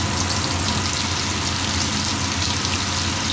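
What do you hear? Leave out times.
Chicken pieces sizzling in oil in a nonstick frying pan as wooden chopsticks turn them: a steady hiss with scattered crackles.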